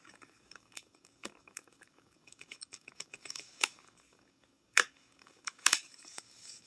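Fingers prying at a cardboard advent calendar door and handling its clear plastic tray: scattered clicks and crinkles, the sharpest a few about five to six seconds in.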